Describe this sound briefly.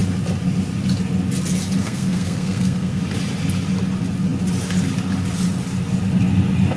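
A steady low mechanical hum, with faint, irregular crackly rustling on top.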